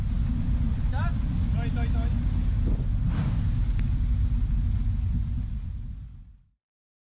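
Strong wind buffeting the microphone over the rush of rough sea aboard a sailing yacht in heavy weather, with a brief cry of voices about a second in. The sound fades out to silence near the end.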